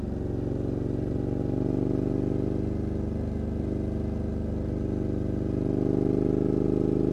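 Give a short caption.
Suzuki V-Strom 1000's V-twin engine through an LCI Parts twin-end carbon exhaust, running under way. Its note shifts several times as the throttle and revs change.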